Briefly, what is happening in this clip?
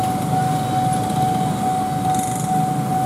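Container freight train's flatcars rolling past on the rails: a steady rumble with wheels clicking over the rail joints.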